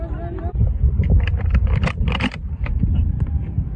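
Indistinct voices of players over a steady low rumble, with a few short faint knocks in the middle.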